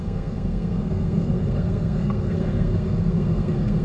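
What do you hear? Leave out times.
Cabin noise in a Boeing 737-800 on final approach over the runway.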